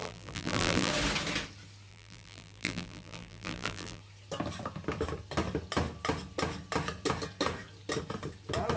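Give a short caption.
Dishes, pans and cutlery clattering and clinking as they are handled and washed at a kitchen sink, with many quick knocks.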